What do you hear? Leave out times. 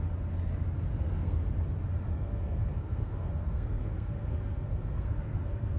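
Steady low rumble of a moving vehicle.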